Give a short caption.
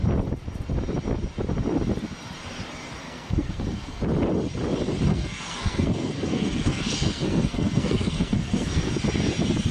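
Boeing C-17A Globemaster III taxiing, its four Pratt & Whitney F117 turbofans running at taxi power.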